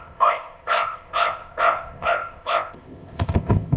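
A small dog barking over and over at an even pace, about two barks a second, seven in a row. A few sharp knocks follow near the end.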